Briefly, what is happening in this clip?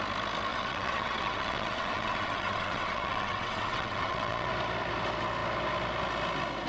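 Belarus MTZ-82 tractor's diesel engine running steadily under load while pulling a plough through frozen ground, its note shifting slightly now and then.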